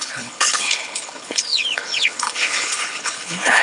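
Two high, falling chirps from a bird, likely domestic fowl, about two seconds in, among scattered sharp clicks and knocks of cooking work.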